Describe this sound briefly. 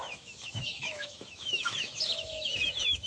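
Domestic chickens calling in their run.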